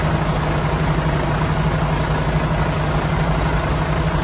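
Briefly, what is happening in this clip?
MAN TGA 26.350 tipper truck's diesel engine running steadily with a low hum while its hydraulics raise the tipper body.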